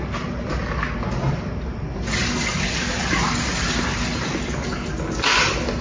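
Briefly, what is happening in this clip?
Water pouring and running into a kitchen sink as a container of soaking cut potatoes is drained and rinsed, with a few light clicks of plastic container and lid.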